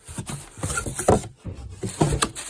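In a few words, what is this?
plastic packaging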